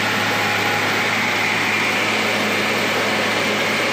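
Engine of a camouflage-painted, military-style truck running steadily, a constant low hum that holds one pitch, heard from the open cab as the vehicle moves.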